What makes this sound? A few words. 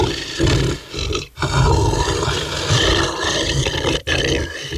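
animal growl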